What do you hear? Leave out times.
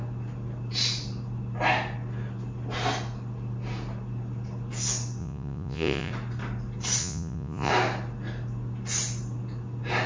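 A man breathing hard with the effort of one-arm dumbbell rows.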